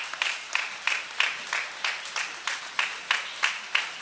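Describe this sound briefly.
An audience applauding.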